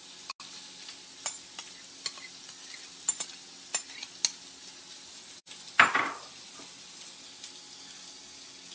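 A spoon scraping and tapping against a glass bowl as sautéed onions and diced peppers are scraped into a pot of noodles in Alfredo sauce: a string of light clicks, with one louder scrape about five and a half seconds in, over a steady low hiss.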